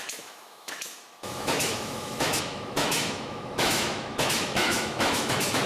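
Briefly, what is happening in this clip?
Pneumatic nail gun firing into a wooden sofa frame.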